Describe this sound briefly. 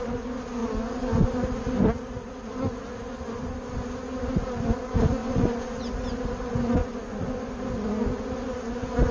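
Honeybees crowding a wooden hive entrance, buzzing close by with a steady, pitched hum. Frequent irregular low thumps stand out above the buzz.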